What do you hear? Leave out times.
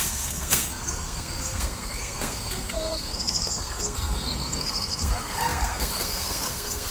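Outdoor ambience: a bird sings a short rising trilled phrase several times over a steady high insect drone.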